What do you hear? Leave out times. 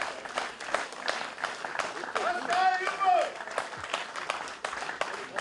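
A small crowd clapping steadily.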